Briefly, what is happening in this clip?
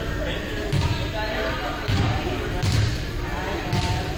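A ball bouncing repeatedly on a hardwood gym floor.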